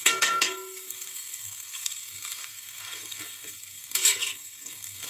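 Oil sizzling steadily on a hot tawa under toasting naan and mutton filling, with a metal spatula scraping and knocking the griddle: a ringing clang just after the start, a scrape about three and a half seconds in, and a louder scrape near the end.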